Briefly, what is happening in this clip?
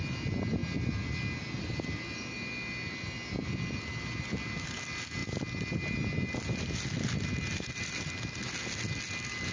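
Steady machine drone with a thin, high, steady whine above it, overlaid by uneven rumbling handling noise on the phone's microphone.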